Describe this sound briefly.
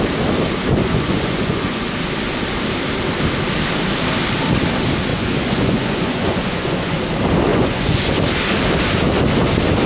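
Strong wind buffeting the microphone on the open deck of a ferry at sea, over the rush of rough water and the ship's churning wake, swelling in several louder gusts.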